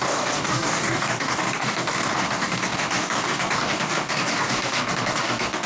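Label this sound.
combat robot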